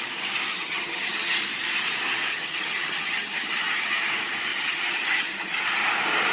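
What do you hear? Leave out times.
High-pressure wash wand spraying water onto a semi truck: a steady hissing spray that swells and eases as the jet moves, with a faint steady hum underneath.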